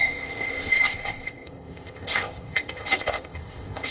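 Hand tools clinking on a rusty exhaust bolt: one sharp metallic clink that rings for about a second and a half, then several scattered light clicks as the tool is worked.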